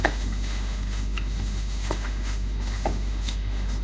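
Fingers squishing and pinching a moist mashed-potato mixture in a bowl: soft, wet clicks about once a second over a steady low hum.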